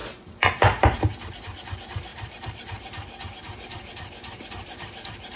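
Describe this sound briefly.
Chef's knife slicing fresh sage leaves into a chiffonade on a wooden end-grain cutting board.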